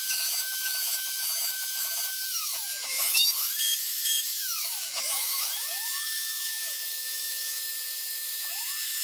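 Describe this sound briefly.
CNC machine milling aluminium: a steady high spindle whine and cutting hiss, with motor tones that repeatedly sweep down and back up as the axes slow, reverse and speed up again.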